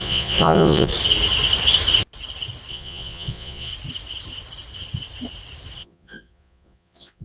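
Crickets chirping steadily, picked up by a night-time security camera's microphone, with a brief loud wavering call like a voice about half a second in. The sound cuts off suddenly about six seconds in, leaving near silence with a few faint clicks.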